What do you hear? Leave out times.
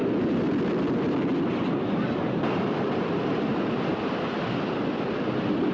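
Roller coaster cars running along the track: a steady, dense rattling noise.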